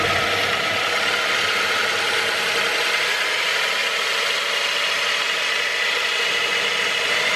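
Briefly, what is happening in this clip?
Cordless drill running steadily, spinning a 12-volt DC motor as a generator through its drive shaft, with a whine and gear noise.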